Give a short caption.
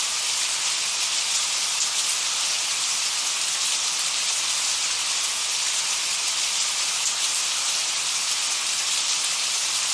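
Steady rainfall: an even hiss of rain with faint scattered drop ticks.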